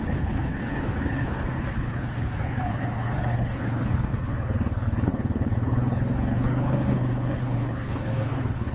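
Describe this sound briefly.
2018 Yamaha Kodiak 700 ATV's single-cylinder four-stroke engine running as it is ridden, its pitch rising and falling with the throttle.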